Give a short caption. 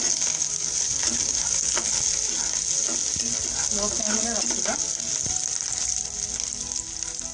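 Peanuts, garlic, dry red chillies and curry leaves sizzling in hot mustard oil in a nonstick pan.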